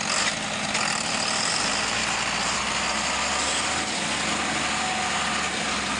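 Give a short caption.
Big John Deere tractor's diesel engine running at low revs after a pull, its note shifting a few times, with voices in the background.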